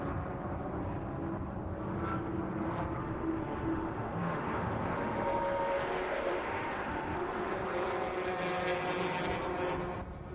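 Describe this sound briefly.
Several racing sedans' engines running hard at speed, their pitch rising and falling as the cars accelerate, shift and pass. The sound grows brighter and louder late on.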